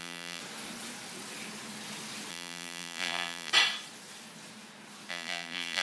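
A dachshund wriggling on a bedspread as its back is scratched: a few short scratchy rustles of fabric, the loudest a little before the middle and several more near the end.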